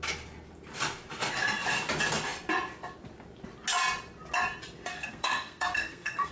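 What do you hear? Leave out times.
A metal pot and utensils clanking and clinking: repeated sharp knocks that ring briefly.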